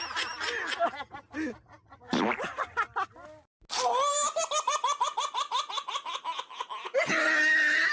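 Hearty laughter in choppy bursts. After a brief silence about four seconds in, a long, even run of rapid, high-pitched laughter, a few pulses a second, with a louder, noisier sound coming in near the end.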